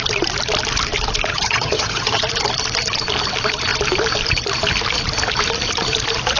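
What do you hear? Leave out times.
Insects chirring steadily with a few short falling chirps.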